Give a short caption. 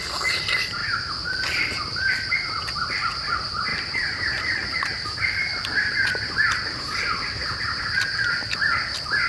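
Forest ambience: birds calling in quick repeated notes over a steady high-pitched hum, with occasional short clicks.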